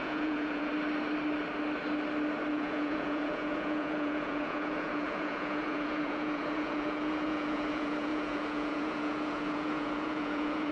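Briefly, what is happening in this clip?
Boeing 777-300 airliner's jet engines running at low power as it taxis, a steady whine over a broad rush.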